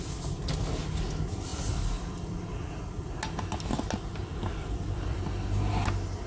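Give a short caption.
Handling noise of a phone camera being repositioned inside a car: scattered light clicks and knocks.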